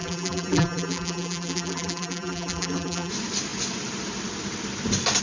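Steady low room noise with a few light knocks and clicks from hand tools and objects handled on a counter: one knock about half a second in and a short cluster of clicks near the end.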